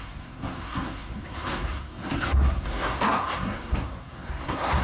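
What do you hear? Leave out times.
Sponge float rubbed in irregular strokes over wet gypsum multi-finish plaster on a wall, a scraping swish with each stroke, livening up the top millimetre of the skim coat.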